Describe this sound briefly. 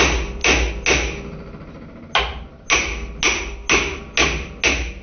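Steel hammer striking the old crown wheel of an Isuzu rear differential held in a vise, knocking it loose from the carrier.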